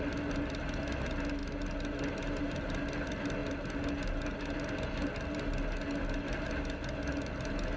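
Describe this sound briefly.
Garden tractor engine running steadily as the tractor is driven slowly across grass, a constant drone that holds the same pitch throughout.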